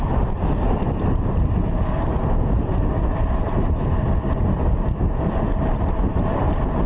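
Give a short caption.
Bicycle ridden along a paved road: a steady rush of wind and tyre noise on a chest-mounted action camera's microphone, with a faint steady hum that comes and goes.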